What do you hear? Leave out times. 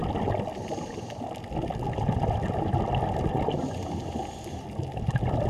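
A scuba diver breathing through a regulator underwater. A short hiss on each inhale alternates with a longer bubbling exhale.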